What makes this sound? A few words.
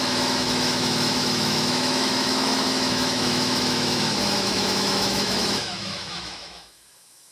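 car engine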